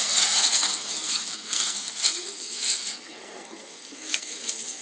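Rapid rustling and rattling as a freshly caught fish is handled into a container, loudest for about the first second, then fading to faint scattered rustles and clicks.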